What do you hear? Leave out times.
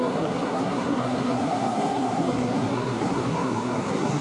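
Electric suburban train pulling out of an underground station.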